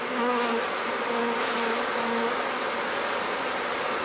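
Honeybees buzzing around an open hive as a brood frame is lifted out, a steady swarm hum. During the first couple of seconds a single bee flies close by with a louder pitched hum that comes and goes.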